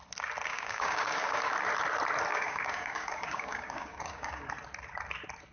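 Audience applauding: dense clapping that starts suddenly, swells to its loudest about one and a half seconds in, then thins and dies away with a few last claps near the end.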